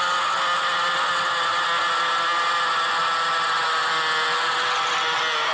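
Loud, steady sound-design drone: a dense whir with a held tone whose pitch sinks slightly near the end, cut off abruptly about five and a half seconds in.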